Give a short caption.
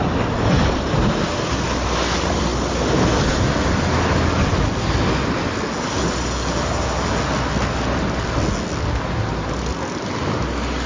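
Steady heavy wind rumble on the microphone mixed with sea surf washing against the rocks, a loud continuous noise with a deep low rumble.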